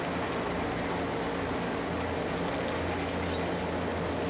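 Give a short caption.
Zeppelin NT airship's piston engines and propellers droning steadily, heard from inside the passenger gondola.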